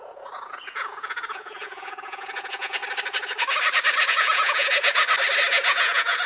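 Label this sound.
birds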